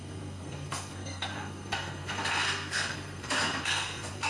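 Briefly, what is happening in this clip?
Ceramic plates and crockery being handled and stacked: irregular clattering and clinks, sometimes several in quick succession, over a steady low hum.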